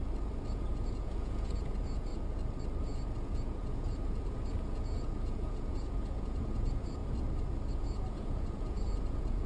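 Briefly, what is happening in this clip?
Steady car engine and tyre noise heard from inside the cabin while driving on a snowy road, with a faint ticking now and then.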